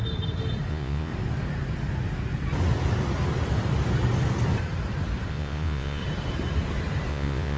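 Street traffic noise: a steady rumble of passing vehicles, changing abruptly about 3 and 5 seconds in.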